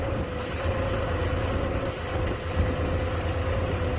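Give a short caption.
John Deere 5405 tractor's three-cylinder diesel engine running steadily under load while pulling a single-tine subsoiler through the soil.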